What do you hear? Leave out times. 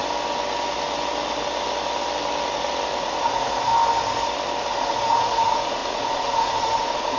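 Benchtop belt sander running with a steady motor hum, while pieces of wood are pressed against the moving belt in three stretches, adding a rasping sanding hiss.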